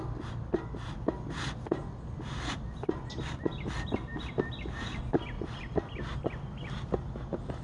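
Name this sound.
bee smoker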